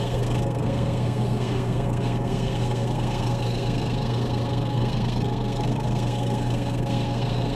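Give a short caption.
Lapidary end lap sander running: a steady electric-motor hum. A hard stone on a dop stick is held against its new, wet sandpaper disc, taking a light cut, with a soft hiss over the hum.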